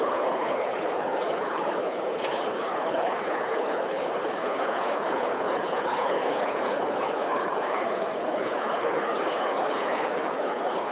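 Granite curling stone running down the pebbled ice after delivery: a steady rumble. Two faint clicks, one at the start and one about two seconds in.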